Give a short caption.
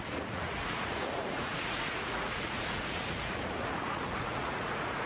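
Loud, steady rush of freefall wind blasting over a hand-held camera's microphone during a tandem skydive.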